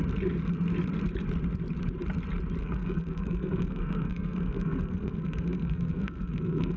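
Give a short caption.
Steady wind rush and road noise on a bicycle-mounted action camera while riding along a road.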